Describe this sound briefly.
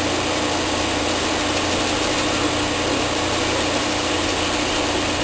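Steady mechanical hum with a low drone, a faint steady tone and hiss, from a running machine.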